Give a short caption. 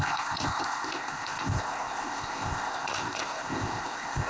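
Crinkling of a foil-lined plastic biscuit wrapper as the opened packet is handled.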